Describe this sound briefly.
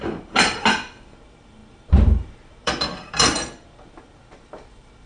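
Kitchen handling noises.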